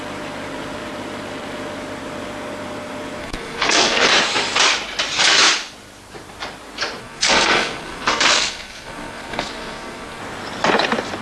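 Steady hum and hiss, then a click about three seconds in. After that comes a run of loud clunks and rattles from a mechanical signal lever frame being worked by hand: levers and their catches moving in the frame. A few fainter clunks follow near the end.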